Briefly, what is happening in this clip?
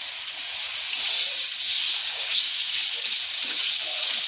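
French-fry potato strips frying in hot oil in a nonstick pan.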